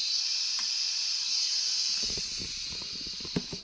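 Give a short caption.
Steady hiss of shielding gas flowing from a scratch-start TIG welding torch.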